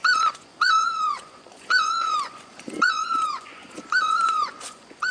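An animal's repeated high, whining calls, about one a second, each call rising briefly and then falling away in pitch.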